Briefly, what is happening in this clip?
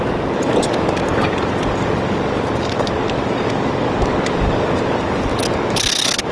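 Hand tools clicking and clinking on engine-mount bolts over a steady shop hum.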